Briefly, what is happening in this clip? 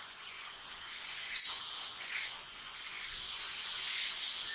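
Outdoor nature ambience: a steady high-pitched insect drone.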